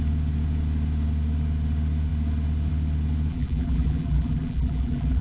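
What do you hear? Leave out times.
Single-engine Piper Warrior III's four-cylinder Lycoming engine and propeller running steadily at constant power, a low, even hum that does not change.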